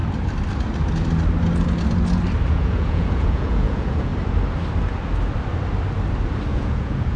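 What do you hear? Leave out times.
Outdoor city ambience dominated by a steady low rumble of road traffic.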